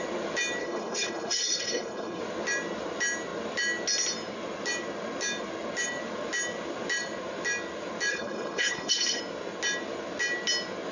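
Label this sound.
hammer on anvil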